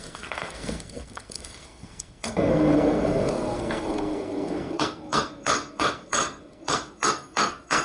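Hand hammer striking a bundle of steel bars at welding heat in a swage block on the anvil, a steady run of ringing blows about three a second, forge-welding the bundle of a braided twist handle. A steady rushing noise runs for a couple of seconds before the blows start.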